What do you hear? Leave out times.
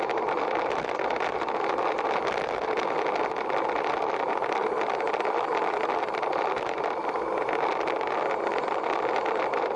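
Steady, unbroken rush of wind and tyre noise on a camera riding on a racing bicycle at speed.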